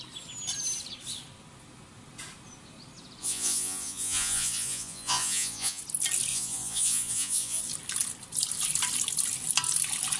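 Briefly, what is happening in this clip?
Plastic slotted spatula stirring and scraping fried onion and flour in a non-stick pan.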